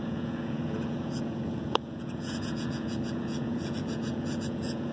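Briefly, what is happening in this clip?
A steady engine hum at a constant pitch.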